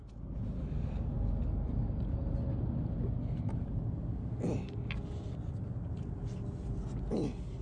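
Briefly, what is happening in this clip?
Steady low rumble with a few sharp clicks.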